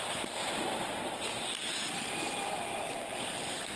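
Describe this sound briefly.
Ice hockey play close to the net: skate blades scraping on the ice under a constant hiss.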